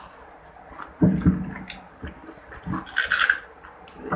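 A person eating fried chicken: chewing and mouth sounds in short, irregular bursts, with a louder burst about a second in and another near the middle.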